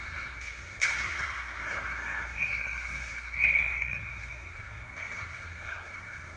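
Referee's whistle in an ice rink: two steady blasts back to back, the second louder, stopping play during a scramble at the net. About a second earlier a sharp crack of a stick or puck rings out over the rink's steady hum.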